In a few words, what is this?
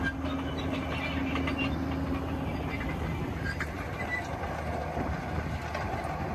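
tractor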